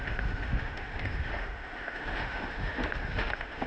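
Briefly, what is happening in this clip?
Mountain bike riding fast down a dirt singletrack: a steady low rumble of tyres and suspension over the rough trail, with frequent sharp clicks and rattles from the bike.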